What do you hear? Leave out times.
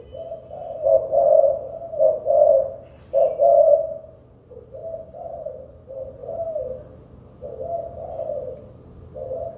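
Caged spotted doves cooing: low coo notes in repeated phrases with short pauses between them.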